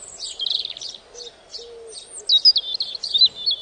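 Songbirds chirping: a run of short, high, quick calls, busiest in the second half.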